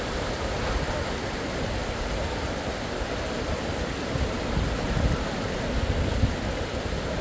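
Steady rushing storm wind, with gusts buffeting the microphone in low rumbles about four and a half seconds in.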